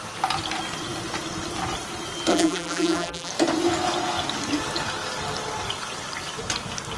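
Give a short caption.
Raw banana slices deep-frying in hot oil in a wok, a steady crackling sizzle, with a few sharp clinks of a metal wire skimmer against the pan.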